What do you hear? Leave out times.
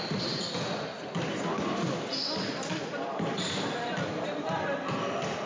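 Basketball game heard in an echoing sports hall: the ball bouncing on the court, short high squeaks of basketball shoes, and players' indistinct voices.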